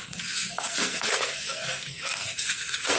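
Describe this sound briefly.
Dry sand-cement lumps crumbling between the hands.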